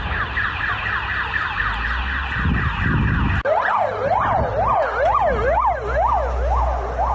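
Emergency vehicle sirens from a passing police car and ambulance. First a fast, rapidly repeating siren, then after an abrupt change a slower up-and-down siren of about two rises and falls a second, over the low rumble of the vehicles.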